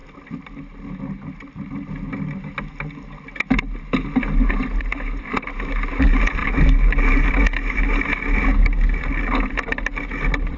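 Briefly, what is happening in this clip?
Water rushing along the hull of a sailboat heeled in a gusty breeze, with wind buffeting the microphone and a few sharp knocks from the deck gear.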